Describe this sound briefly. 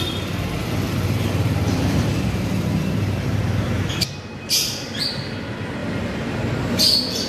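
Lovebirds giving a few short, shrill chirps.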